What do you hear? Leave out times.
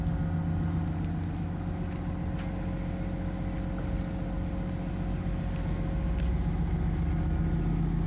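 Six-wheeled amphibious vehicle's engine idling steadily while parked.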